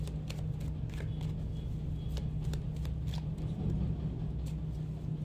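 A deck of tarot cards being shuffled by hand, the cards clicking and slapping against each other in quick, irregular strokes. A steady low hum runs underneath.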